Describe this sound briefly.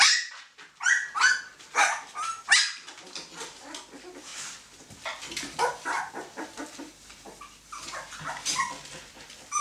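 Fifteen-day-old husky puppies yelping in a rapid string of short, high-pitched calls, many of them overlapping.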